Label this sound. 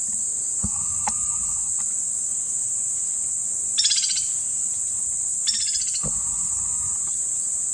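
woodpecker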